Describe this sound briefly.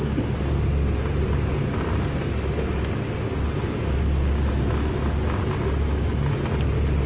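Passenger boat under way in rough sea: a steady, loud low rumble of the engine mixed with wind and water rushing past the hull.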